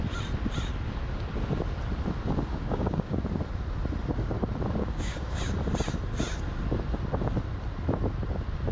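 Steady low rumble of a car driving along a street, with short bird calls over it: two close together about half a second in, and a run of four about five and a half to six and a half seconds in.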